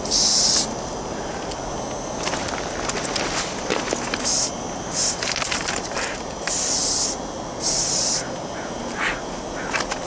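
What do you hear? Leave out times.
Aerosol spray paint can hissing as a freight car is painted.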